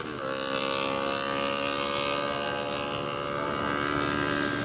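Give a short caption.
Motorcycle engine running at a steady cruising speed with an even drone.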